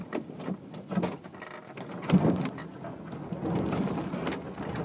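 Electric-converted 1992 Renault 9 rolling slowly over a rough dirt track, heard from inside the cabin: tyres crunching and rumbling on the loose surface, with scattered knocks and rattles from the suspension and body. The rumble grows louder near the end.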